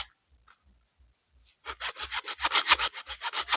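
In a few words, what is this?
hand saw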